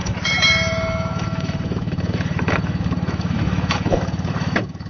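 Small engine of an outrigger fishing boat running steadily with a low, pulsing drone. About half a second in, a short bell-like ding rings over it and fades within about a second and a half.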